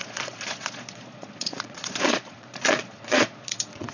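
Plastic mailing bag being torn open and crinkled by hand: a run of short rustling tears, the loudest a little past two seconds in, about three seconds in and again near three and a half seconds in.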